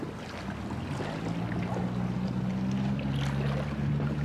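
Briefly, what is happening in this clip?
Water lapping with a steady hiss and small irregular splashes.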